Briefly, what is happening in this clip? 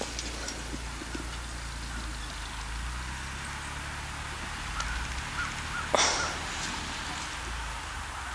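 Massey Ferguson 35 tractor engine running steadily while plowing snow, its pitch rising and falling as the load changes.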